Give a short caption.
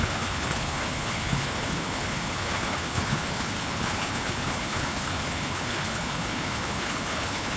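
Many fountain jets falling onto a shallow paved basin, a steady, even rush of splashing water.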